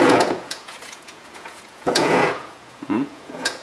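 Plastic FPV goggles being handled and shifted on a wooden tabletop: two short rubbing scrapes about two seconds apart, with a few light clicks.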